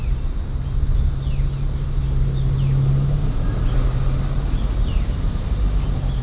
頭城鎮城東里, Yilan County - Under the tree
Birdsong, Under the tree, Very hot weather, Traffic Sound
Toucheng Township, Yilan County, Taiwan, 7 July 2014